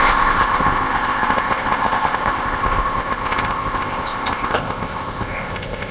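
Go-kart's small engine winding down from running to a faint low idle, fading steadily, with a light click about four seconds in.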